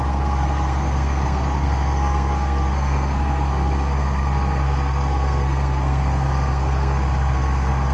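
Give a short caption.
Gardner 6LXB six-cylinder diesel of a 1980 Bristol VRT double-decker bus running at steady road speed, heard from inside the bus as a loud, steady low drone.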